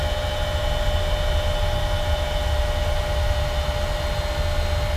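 Power wheelchair's electric seating actuator running with a steady hum and a constant whine as the chair slowly moves between positions.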